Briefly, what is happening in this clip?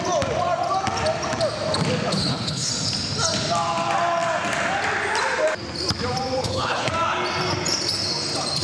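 A basketball dribbled on a hardwood gym floor during play, with players' voices calling out over it.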